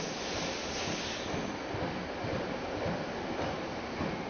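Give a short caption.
London Underground Track Recording Train, made of converted 1960 Tube Stock cars, coming out of the tunnel and running along an underground platform: wheel and rail noise throughout.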